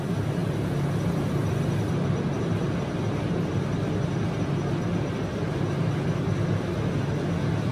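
Diesel-fired brooder heater's electric blower motor running, a steady hum with a rush of air. The burner has not lit: the fan is running with no flame.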